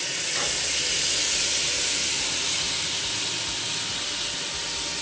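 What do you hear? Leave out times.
Teriyaki marinade poured from a glass baking dish onto mahi fillets on a hot grill, sizzling and hissing loudly as it hits the hot grates.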